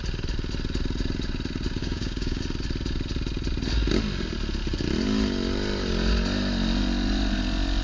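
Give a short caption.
Dirt bike engine running under changing throttle, its pitch rising and falling as it is ridden along a trail, with scattered knocks and rattles from the bike over rough ground.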